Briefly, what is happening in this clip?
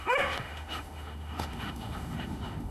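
Dogs at play.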